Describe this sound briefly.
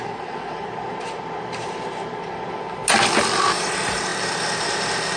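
Opened floppy disk drive with a bare, unjacketed disk mounted, its head clicking and knocking in scattered bursts as it tries to read the disk.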